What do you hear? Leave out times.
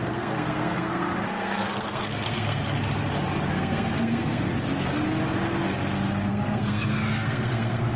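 Drift cars running on a race circuit, their engines revving up and down as they pass, with some tyre squeal.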